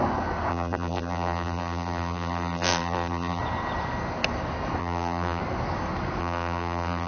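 Steady outdoor background noise on an open field. A short pitched call sounds in the first half-second, a brief high chirp comes about two and a half seconds in, and there are a few faint clicks.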